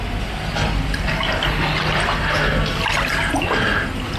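Pool water lapping, dripping and trickling close by as someone wades through a swimming pool.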